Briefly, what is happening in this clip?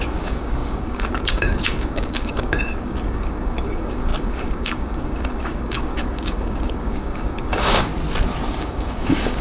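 A person chewing and crunching food close to the microphone, with many small wet clicks from mouth and fingers as she eats with her hands.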